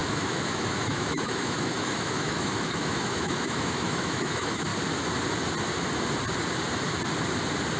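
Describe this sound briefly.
Rushing river water: a steady, loud rush from rapids and water spilling over a low dam.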